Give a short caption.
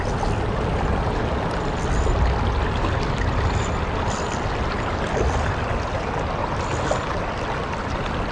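Steady rush of a shallow, rocky stream flowing over stones, with a few faint clicks over it.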